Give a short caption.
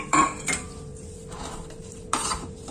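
A metal spoon stirring salted green chillies and lemon pieces in a ceramic bowl, clinking and scraping against the bowl.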